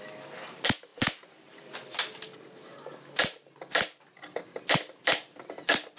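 Nail gun firing nails into pine trim on a cabinet top, about a dozen sharp shots spaced unevenly, one or two a second.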